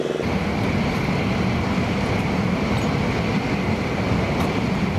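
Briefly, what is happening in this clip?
Airbase flightline noise across several cuts. It opens with F-16 jet engine noise and a high whine.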